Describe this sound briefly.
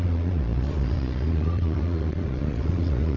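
Steady low rumble of a large store's background noise, with a few faint ticks.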